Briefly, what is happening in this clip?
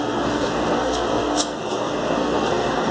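Hands working small pieces of tape and cardboard: about five short, crisp snips and ticks, over a steady background hum.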